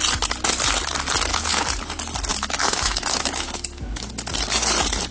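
Clear plastic packaging bag crinkling and rustling as a plastic box of nail sequins is slid out of it. The crackling dies down near the end.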